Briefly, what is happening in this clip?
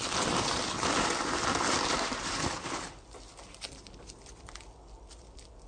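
Dry, papery garlic skins crackling and tearing as a garlic bulb is handled and pulled apart into cloves.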